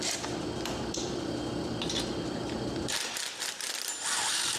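Metallic clicks of a cordless drill/driver and bit being fitted to a bolt on the motorcycle frame, with a quick cluster of clicks about three seconds in and a short rasping rattle just after.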